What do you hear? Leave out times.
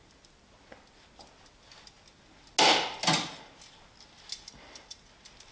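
Metal hand tools handled at a workbench: a brake-pipe flaring tool being fitted to a 5 mm steel brake pipe.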